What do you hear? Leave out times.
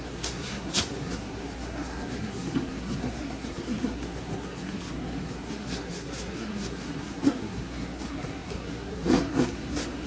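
Paintbrush scrubbing and dabbing oil and cold wax paint into the nooks and crannies of a textured panel.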